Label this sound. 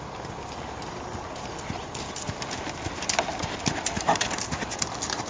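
horse hooves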